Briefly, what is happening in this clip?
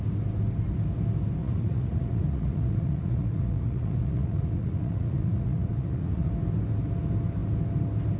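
Cabin noise of an Embraer E175 climbing after takeoff: the steady rumble of its wing-mounted General Electric CF34 turbofans and the airflow.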